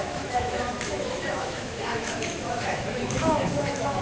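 Hoofbeats of a ridden pony moving over the indoor arena's surface, irregular sharp clicks, with indistinct voices talking in the background.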